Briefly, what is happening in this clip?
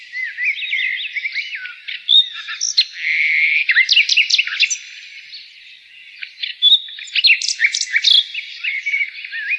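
Birdsong.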